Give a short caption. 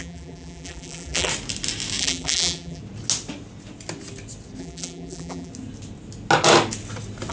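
Scissors snipping through thin clear plastic protective film, with scattered short crackles and crinkles of the film.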